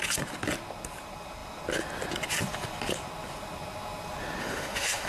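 Cardboard game cards being slid and laid down one after another on a cardboard game board: a handful of short scrapes and taps.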